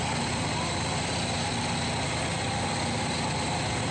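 Stucco pump's engine running steadily under load while it feeds mortar through the hose to the spray nozzle, a constant dense machine noise with a fast even pulse.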